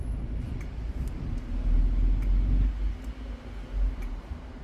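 Low rumble of a sightseeing bus moving through city traffic, swelling louder for about a second in the middle.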